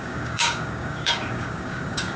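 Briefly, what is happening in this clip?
A ratchet and socket clicking and clinking on bolts of an upside-down 5.3 L V8 as the oil pump and pickup hardware is tightened. The clicks are irregular.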